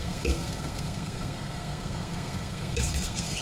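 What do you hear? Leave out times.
A metal utensil beating egg yolk in a stainless steel bowl for homemade mayonnaise.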